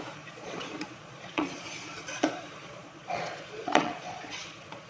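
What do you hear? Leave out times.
Steel ladle stirring gravy in a stainless steel pot, scraping and clinking against the pot's side and rim at irregular moments.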